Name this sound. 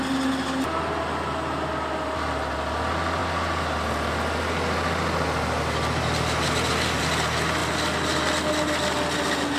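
farm machinery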